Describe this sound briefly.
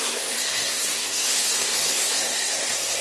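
Cubed capsicum and onion sizzling in oil and masala paste in a kadai, stirred with a spatula.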